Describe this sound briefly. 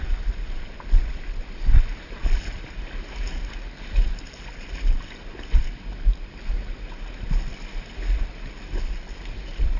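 Uneven low rumble with irregular thumps: river water swirling around a wading angler's legs and wind buffeting the camera microphone.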